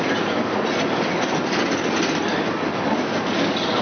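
Freight train of covered hopper cars rolling past: a steady rumble of steel wheels on the rails, with scattered clicks from the wheels and rail joints.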